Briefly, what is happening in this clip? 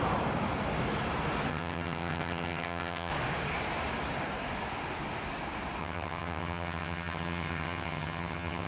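Boeing 737-800's CFM56-7B turbofan engines spooling up for takeoff.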